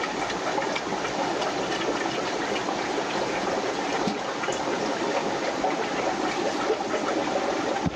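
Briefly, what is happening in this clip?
Steady rushing and bubbling of aquarium filtration: water and air bubbling through many fish tanks, with a constant patter of small splashes.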